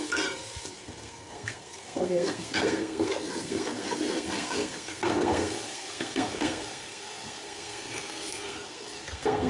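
A metal slotted ladle stirs and scrapes in an aluminium pot while spice paste sizzles in the hot oil, with several sharp clanks of the ladle against the pot. Around the middle, chopped vegetables are tipped in from a plate with a clatter.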